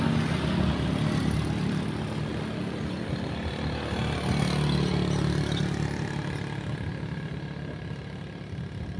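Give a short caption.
Motorbikes passing on the road, engine sound swelling and fading.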